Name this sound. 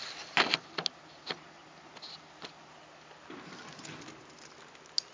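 keys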